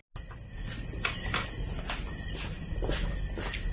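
Crickets chirping steadily, with a few faint short clicks about every half second.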